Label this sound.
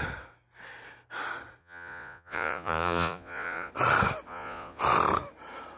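breathing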